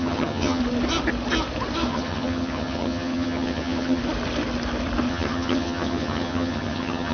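Flock of mallards feeding, their bills dabbling and pecking in shallow water on ice: a continuous wet slurping and trickling, with a few short sharp clicks about a half to one and a half seconds in. A steady low hum runs underneath.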